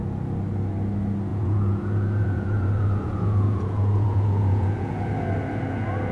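Film soundtrack drone: a steady low hum, with a faint high tone that slides up and then slowly down through the middle.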